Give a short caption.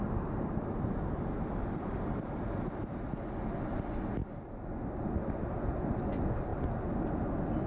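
Steady cabin noise of a Boeing 777-300 airliner in flight: an even rush of engine and airflow noise, with a few faint clicks.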